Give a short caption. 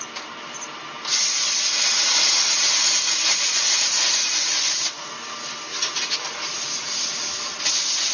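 Compressed air hissing from an air hose in on-and-off blasts.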